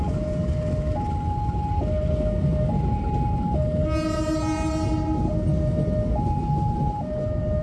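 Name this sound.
level crossing alarm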